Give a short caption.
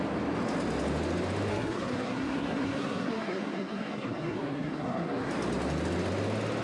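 Steady mechanical running noise of a machine, changing abruptly several times.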